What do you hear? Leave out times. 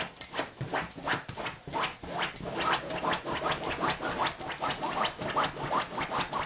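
Beagle puppy digging and rooting at a fabric couch cushion.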